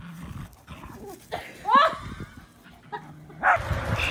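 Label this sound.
dog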